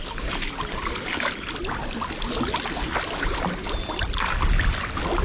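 Reservoir water sloshing and splashing close to the microphone, with irregular small splashes and trickles, as men wade chest-deep handling a wet cast net.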